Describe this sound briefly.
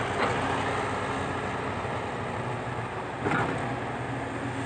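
Komatsu PC120-5 hydraulic excavator at work, its diesel engine running steadily.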